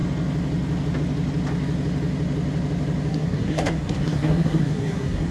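Dodge pickup truck's engine idling steadily, with a short click about three and a half seconds in.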